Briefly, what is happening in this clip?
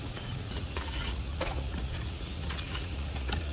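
Plastic floorball stick blades tapping perforated plastic balls back and forth on concrete during stickhandling practice.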